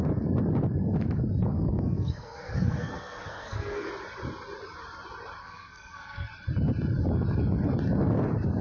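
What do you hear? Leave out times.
Road traffic on the street below a footbridge, under a heavy low rumble of wind on the microphone.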